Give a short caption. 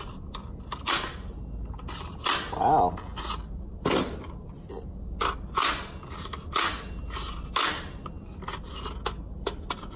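Gunshots in an indoor shooting range.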